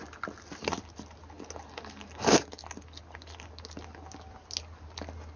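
A goat biting and chewing ripe jackfruit flesh up close: irregular short wet crunches, with one much louder crunch about halfway through.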